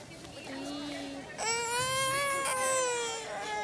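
A toddler crying: a short whine, then a long drawn-out wail starting about one and a half seconds in that slowly falls in pitch.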